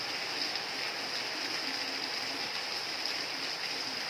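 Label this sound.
rain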